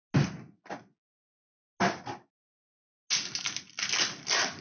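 Cardboard and card-pack handling: two sharp knocks, each followed by a lighter one, then, from a little past three seconds in, the plastic wrapper of a foil trading-card pack crinkling as it is torn open.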